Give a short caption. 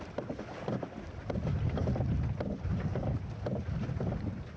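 Wind buffeting the microphone in an uneven low rumble, over water lapping and splashing close by.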